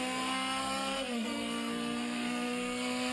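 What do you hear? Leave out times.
Hillclimb race car engine, heard from inside the cabin, held at high revs under hard acceleration.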